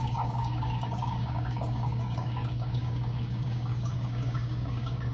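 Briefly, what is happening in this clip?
Small laboratory vacuum pump running with a steady low hum under a vacuum coffee-brewing apparatus, with faint trickling and dripping of liquid.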